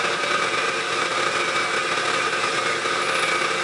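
Bridgeport vertical milling machine running, its cutter milling a slot in a part, heard sped up five times as a steady mechanical whine with several held tones. It cuts off suddenly near the end, leaving a quieter hum.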